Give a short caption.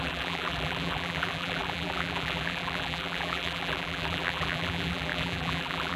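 Heavy rain falling on a tin roof as a steady, dense hiss, with low thunder rumbling underneath.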